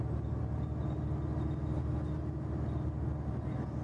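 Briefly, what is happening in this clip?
Cummins ISL9 diesel engine and Allison B400R automatic transmission of a Nova Bus LFS, heard from inside the passenger cabin while the bus is under way. A steady low drone runs throughout.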